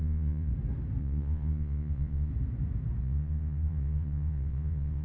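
Endeavour diesel railcar in motion: a steady, loud low rumble heard inside the passenger cabin.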